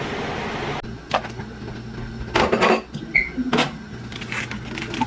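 Kitchen clatter: a handful of sharp knocks and clinks of utensils and dishes against a cooking pot, with one short high-pitched chirp in the middle. A steady hiss in the background stops abruptly about half a second in.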